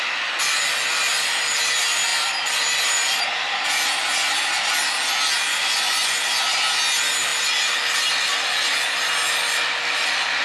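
Angle grinder running steadily, its abrasive disc grinding the edge of an iron chopping-knife blade to sharpen it: a continuous grinding hiss over a thin, steady motor whine.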